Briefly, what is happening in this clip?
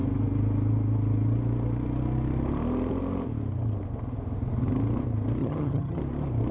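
Kymco 300 quad's engine running on a rough trail, its note rising and falling with the throttle, over rattling of the machine.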